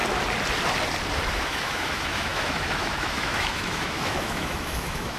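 Sea waves washing against breakwater rocks in a steady rush, with wind buffeting the microphone.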